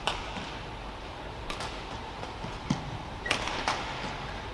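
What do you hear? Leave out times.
Badminton rackets striking a shuttlecock in a rally.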